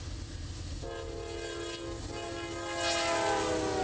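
Freight diesel locomotive's air horn sounding a multi-note chord, starting about a second in and held, louder from about three seconds in, its pitch dropping slightly as the lead locomotive passes just before the horn stops; the engines rumble low underneath.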